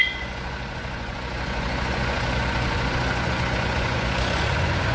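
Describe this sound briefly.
Mahindra 475 DI tractor's diesel engine working under load as it tows a bus stuck in mud, its note shifting several times as throttle and load change.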